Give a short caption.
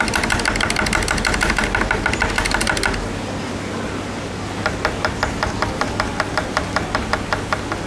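A stabilized key on a budget custom mechanical keyboard pressed rapidly over and over, clacking, as a comparison of its stabilizer unlubed and with the wire ends lubed with Super Lube.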